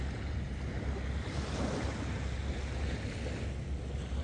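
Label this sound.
waves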